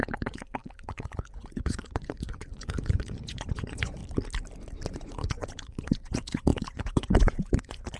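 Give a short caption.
Close-up ASMR mouth sounds: quick, irregular wet clicks, smacks and crackles made into cupped hands, mixed with inaudible whispering.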